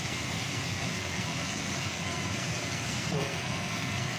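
Vegetables (sliced chillies, onion and tomato) frying in a wok on a gas stove: a steady sizzle and burner noise, with one short knock about three seconds in.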